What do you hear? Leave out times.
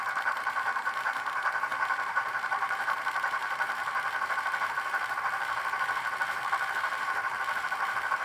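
Sound decoder of a Rivarossi H0 Chapelon 4-6-2 model steam locomotive playing a steady steam running sound through its small speaker, with the model's mechanism running on a rolling-road test stand.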